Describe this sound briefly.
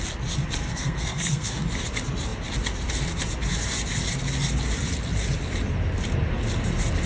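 Disposable plastic gloves rustling and crinkling as hands rub and roll a ball of chickpea mooncake filling, a quick run of small crackles.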